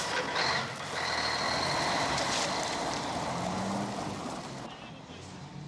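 Car engine running loudly as the car pulls away, fading near the end.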